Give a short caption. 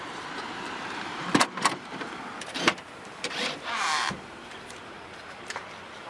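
The split tailgate of a 2006 Range Rover being opened.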